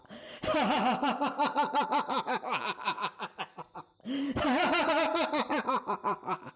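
A man's long, theatrical villain's laugh, the demon Mahishasura's laugh, in rapid ha-ha-ha pulses. It comes in two long bouts, one starting about half a second in and the other about four and a half seconds in.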